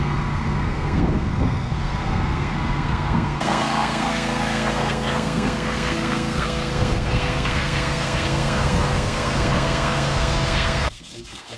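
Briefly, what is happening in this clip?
Pressure washer running steadily, its motor hum under the hiss of the water jet spraying the van's bodywork.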